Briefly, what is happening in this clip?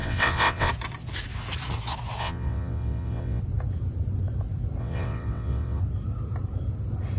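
Chorus of night insects trilling steadily at several high pitches.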